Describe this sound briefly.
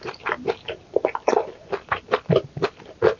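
Eating sounds of braised kimchi with pork belly and tofu: many short wet chewing clicks and bites.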